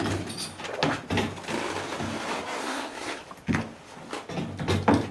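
Hard plastic animal carrier being handled and opened: an irregular string of plastic clicks, knocks and rattles.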